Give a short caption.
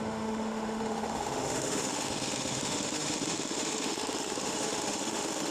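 Small outboard motor running steadily, pushing a canoe along at trolling speed.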